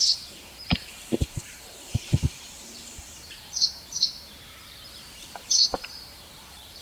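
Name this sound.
bird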